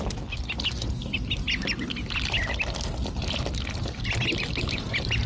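A flock of domestic ducklings peeping, many short high calls overlapping, while they dabble their bills in a basin of water with small splashes and clicks.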